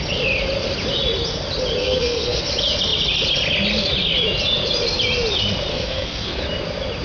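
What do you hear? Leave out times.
Outdoor background of many small birds chirping and twittering.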